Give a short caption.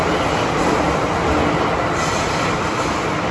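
Steady running noise heard inside an MTR M-Train metro car moving through a tunnel: an even rumble of wheels on rail and running gear with a low hum underneath.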